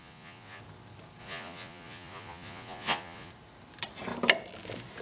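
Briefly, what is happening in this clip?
Light scattered clicks and taps of a hand working a small plunger safety switch loose from its mounting bracket.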